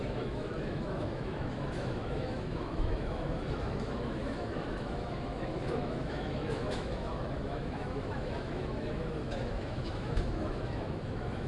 Flight Forum, Eindhoven, Nederland - Eindhoven Airport
Waiting in the boarding area.
Binaural recording.
21 August 2015, 12:45